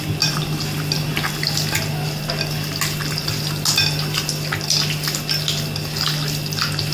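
Raw chicken pieces being mixed by hand with spice powders and lemon juice in a ceramic bowl: faint, irregular wet squishes and light taps of meat against the bowl.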